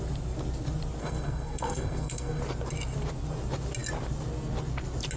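A fork clicking and scraping against a plate while eating: a few sharp, separate clicks over a steady low hum.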